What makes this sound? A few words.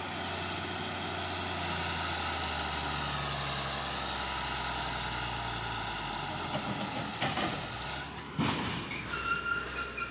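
excavator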